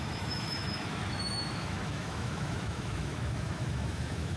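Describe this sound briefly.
Steady road traffic: a continuous low rumble of passing vehicles.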